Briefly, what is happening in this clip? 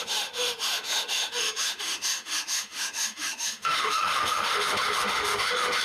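Steel hand files rasping over a steel open-end wrench held in a vise, in repeated back-and-forth strokes across several short takes.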